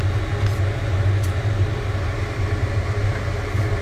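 Steady low rumble and hiss of a lit gas stove burner with a pot of broth simmering on it, with a few faint light ticks.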